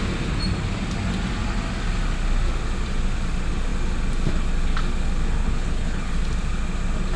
南湖, Dahu Township, Miaoli County - Night highway
Night highway, Outside the convenience store, traffic sound, Insect beeps, Binaural recordings, Sony PCM D100+ Soundman OKM II